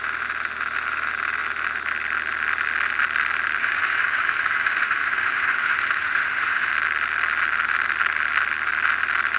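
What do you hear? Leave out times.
Steady cockpit noise of a Van's RV-9A light aircraft in flight.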